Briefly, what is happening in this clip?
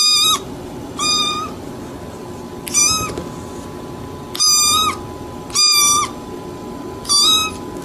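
A small black kitten meowing over and over.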